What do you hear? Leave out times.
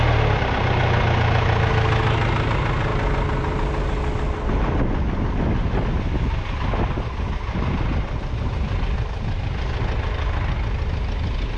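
Engine running steadily, driving the machinery used to empty a soybean bin.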